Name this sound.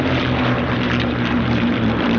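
propeller aircraft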